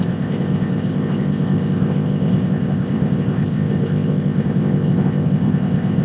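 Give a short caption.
Electric fan running steadily: a loud, even whir over a low hum, venting spray fumes out of the room.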